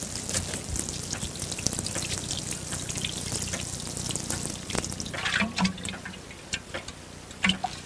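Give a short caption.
Water sprinkling from a watering can into a fish tank.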